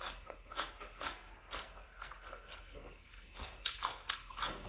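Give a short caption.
Close-up mouth sounds of a person eating rice and curried chicken drumstick: steady wet chewing and small clicks.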